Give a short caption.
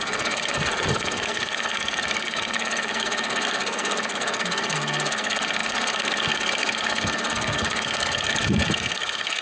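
1929 Meccano toy steam engine running at speed with a rapid, even beat, driving a Mamod WS1 workshop's line shafting through string belts.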